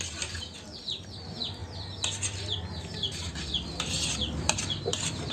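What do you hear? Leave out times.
Spoons clinking and scraping on plates while eating, with birds chirping and chickens clucking in the background.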